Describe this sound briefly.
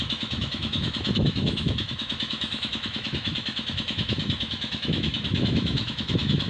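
An engine running with a rapid, even pulse, its low rumble swelling and easing several times.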